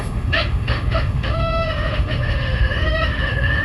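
Orange tabby cat giving a few short chirps, then one long wavering meow held for nearly three seconds.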